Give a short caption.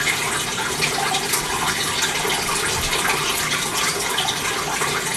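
Steady running-water noise, like a trickle or a filter outflow, with faint scattered clicks throughout.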